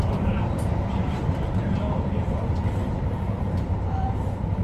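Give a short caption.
Interior of Tyne and Wear Metrocar 4016 running along the track.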